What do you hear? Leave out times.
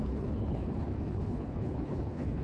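Steady low rumbling outdoor city ambience.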